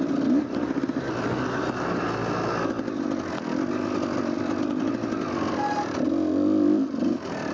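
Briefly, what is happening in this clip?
Off-road dirt bike engine running under varying throttle while being ridden, the revs dropping off briefly several times and picking up again.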